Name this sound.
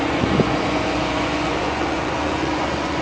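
engine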